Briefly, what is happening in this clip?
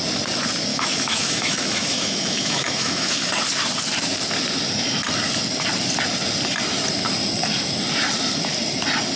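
Eggs sizzling in a frying pan over a hissing canister camp stove, steady throughout, with scattered sharp clicks and taps of utensils against the pan.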